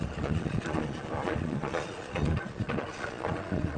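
Plastic toy push lawnmower rolling over a tiled patio, its wheels and plastic parts clattering in a run of irregular clicks and rattles.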